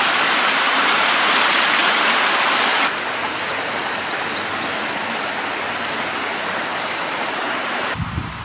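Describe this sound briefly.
A small rocky stream tumbling down a little cascade: steady rushing water.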